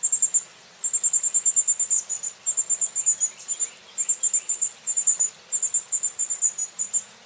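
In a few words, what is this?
insect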